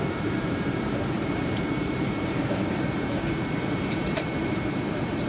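Steady cabin noise of a jet airliner taxiing, its engines at idle under the rush of the cabin air ventilation, with a thin steady whine. Two faint clicks come about four seconds in.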